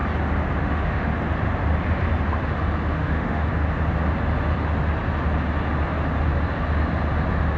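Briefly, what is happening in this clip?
Steady background roar of distant road and port traffic heard from high above.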